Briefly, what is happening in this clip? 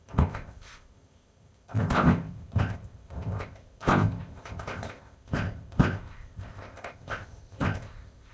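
Barn door being worked open and shut over and over.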